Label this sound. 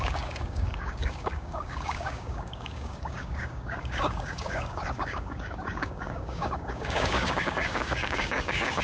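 duck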